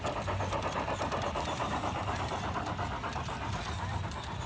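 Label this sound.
model train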